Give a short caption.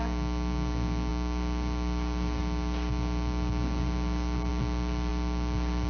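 Steady electrical mains hum in the recording.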